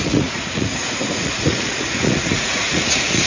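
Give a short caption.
Sea waves surging and washing against the foot of a stone seawall, a churning rush of surf.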